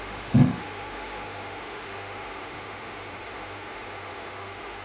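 Steady fan hum and hiss, with one short, loud, low thump about half a second in.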